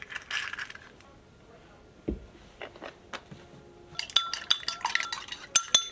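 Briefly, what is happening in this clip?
Eggs tapped and cracked against the rim of a ceramic bowl: sharp taps and shell cracks, a few at a time.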